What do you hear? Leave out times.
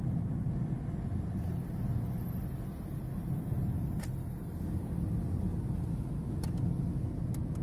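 Steady low engine and road rumble of a car driving, heard from inside the cabin.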